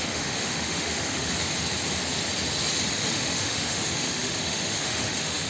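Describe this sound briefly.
Freight train of steel open-top gondola wagons rolling past at close range: a loud, steady rumble of wheels running on the rails.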